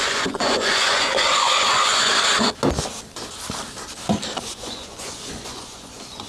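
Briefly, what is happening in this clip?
An abrasive stone wet with WD-40 rubbed lightly across the milling machine's cast-iron table, a soft scraping with a few small clicks, to take raised paint overspray off the surface.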